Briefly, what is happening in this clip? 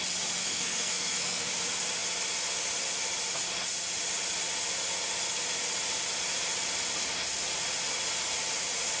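Automatic paint-spraying machine's air-atomising spray guns hissing steadily over a steady machine hum.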